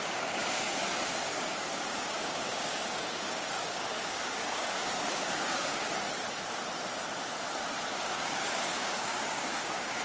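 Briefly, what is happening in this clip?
Small sea waves breaking and washing over a pebble and shell beach.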